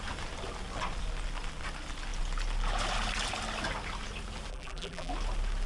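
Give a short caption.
Water lapping and splashing against a small boat's hull.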